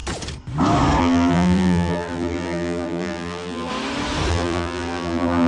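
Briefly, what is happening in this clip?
Car tyres skidding and squealing while the engine revs up and down, in repeated rising and falling sweeps.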